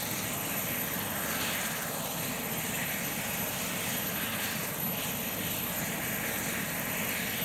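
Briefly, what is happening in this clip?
Sikorsky S-61-type heavy-lift helicopter running on the ground with its rotors turning: a loud, steady mix of turbine engine noise and rotor-blade whoosh that does not change.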